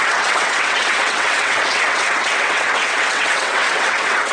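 Audience applauding steadily, tapering off at the very end.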